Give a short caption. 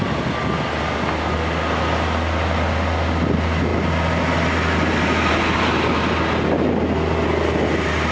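Diesel multiple unit train passing close along a station platform.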